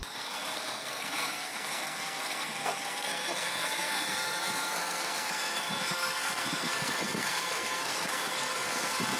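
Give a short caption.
Traction Hobby KM5 1/8-scale 4WD RC crawler's electric motor and gears whining steadily as it drives on paving.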